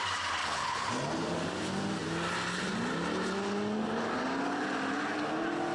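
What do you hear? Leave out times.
Drift cars' engines revving up and down again and again through long slides, over tyre noise and skidding on a wet track.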